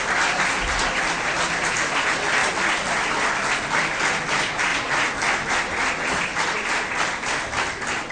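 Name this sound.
applause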